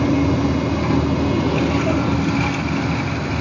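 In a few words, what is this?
construction machinery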